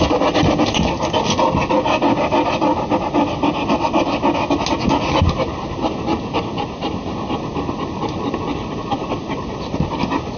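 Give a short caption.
Young Akita dog panting while it mouths and gnaws at a person's hand, with scattered soft clicks and knocks.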